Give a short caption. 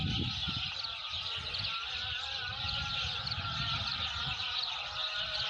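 A large flock of sparrows chirping continuously, many overlapping calls at once.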